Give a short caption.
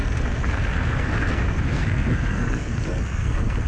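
Wind buffeting the camera microphone and mountain-bike tyres rolling fast over a loose gravel trail, with a steady run of small knocks and rattles from the bike over stones and bumps.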